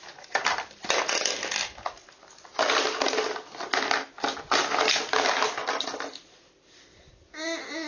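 Plastic toy pieces rattling and clattering as a baby grabs and moves a plastic shape sorter and its blocks on a foam mat, in two long noisy spells. Near the end comes a short vocal sound whose pitch rises and falls.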